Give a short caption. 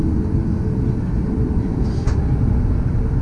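Cabin noise of a Boeing 737 MAX taxiing, its CFM LEAP-1B turbofan engines at low taxi thrust: a steady rumble with a low hum, heard from inside the cabin.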